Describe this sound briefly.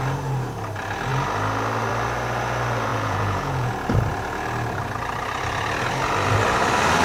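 Dacia Duster's engine running at low speed on a rough, muddy green lane.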